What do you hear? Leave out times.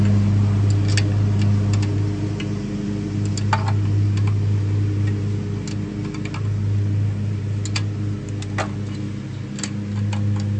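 A steady low machine hum from an unseen running engine or motor, slowly swelling and fading. About a dozen scattered light metallic clicks and clinks of a hand wrench on the mounting bolts come over it.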